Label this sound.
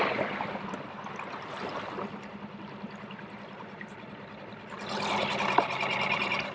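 water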